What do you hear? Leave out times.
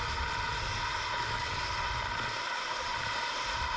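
Steady whirring rush with several fixed pitches, from a 3-inch scale Allchin traction engine being steamed up, with a fluctuating low rumble underneath.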